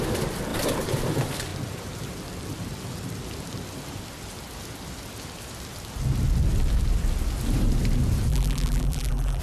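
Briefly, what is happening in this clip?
Rain falling with rolling thunder.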